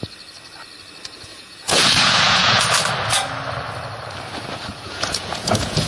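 A single shot from a .416 B&M rifle about one and a half seconds in, its loud report hanging for nearly a second, followed by two sharp clicks. From about halfway on comes a quick run of crunching footsteps through dry brush.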